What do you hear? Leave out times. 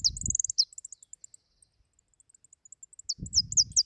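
Jilguero finch singing: quick runs of high, falling chirps.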